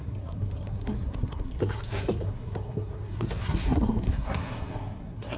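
Wind on the microphone aboard a small boat over a steady low drone, with scattered knocks and clatter. A louder rush of noise comes about three and a half seconds in.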